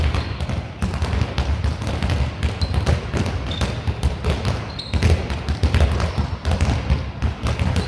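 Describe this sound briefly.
Handballs bouncing on a sports hall floor and slapping into hands as players pass, catch and dribble, a continuous run of quick knocks. Shoes squeak briefly on the floor now and then.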